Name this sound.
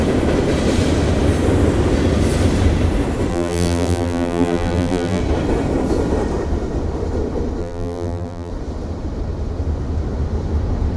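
freight train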